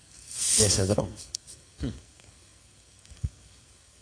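A man's voice through a microphone in a quiet room: an audible breath followed by a short vocal sound about a second in, another brief vocal sound at about two seconds, and a faint click near the end.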